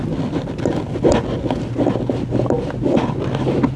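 Fingers feeling over and pressing the reset button of a Ford fuel-pump inertia switch behind the carpet: a string of small, irregular clicks and knocks on plastic over a faint steady hum.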